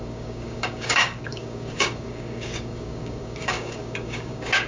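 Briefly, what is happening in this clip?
Metal carburetor parts clinking against the inside of a metal can of carburetor-cleaner dip as they are set into it: about a dozen scattered sharp clinks over a steady low hum.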